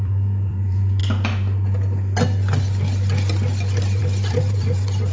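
Wire balloon whisk beating a runny banana-cake batter in a bowl, its wires swishing and ticking against the bowl in quick strokes that begin after a sharp tap about two seconds in. A steady low hum sits underneath.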